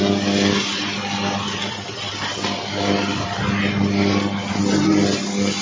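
Rice vermicelli sizzling in a wok as a wooden spatula tosses and scrapes it, over a steady low mechanical hum.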